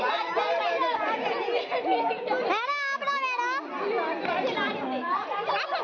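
A group of women and children talking over one another at once. About halfway through, one voice rises above the rest in a loud, drawn-out, wavering call for about a second.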